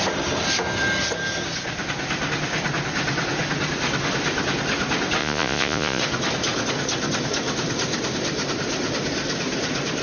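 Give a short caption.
Steam-hauled heritage passenger train running along the track, its wheels clicking over the rail joints.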